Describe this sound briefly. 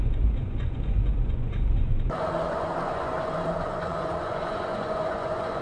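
Vehicle driving noise picked up by a dash cam.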